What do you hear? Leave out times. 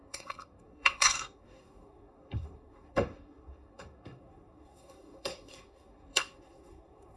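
A metal spoon stirring in a glass cup, clinking against its sides. A few loud clinks come first.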